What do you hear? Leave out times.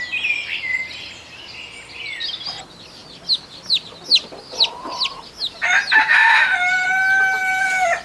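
Chickens clucking and small birds chirping.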